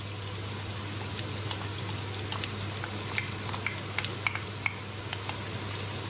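Chopped red onions and garlic sizzling and crackling in hot oil in a frying pan, with scattered sharp spits, and a wooden spoon stirring them. A kitchen extractor hood fan hums steadily underneath.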